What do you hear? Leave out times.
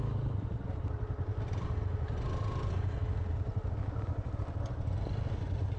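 Yamaha YBR 125G motorcycle's 125 cc single-cylinder four-stroke engine running steadily as the bike is ridden along a rough dirt trail.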